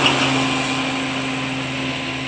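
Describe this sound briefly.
Farm tractor's diesel engine running under load while its front-loader bucket works into a pile of earth and broken bricks. It grows louder.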